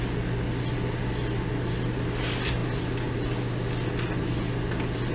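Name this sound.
dog brush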